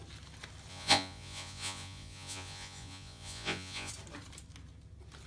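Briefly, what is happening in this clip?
Artificial leaf stems being handled and set into an arrangement.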